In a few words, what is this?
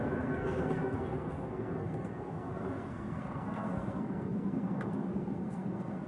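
engine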